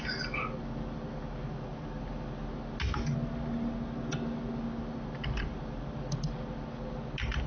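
Computer keyboard and mouse clicks while working in 3D modelling software: a few separate clicks spread a second or two apart, the loudest about two and a half seconds in, over a faint steady hum.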